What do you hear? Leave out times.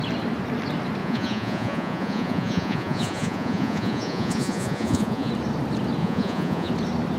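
Small birds chirping in short, falling notes over a steady low hum of city street background.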